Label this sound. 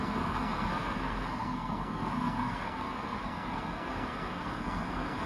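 motorcycle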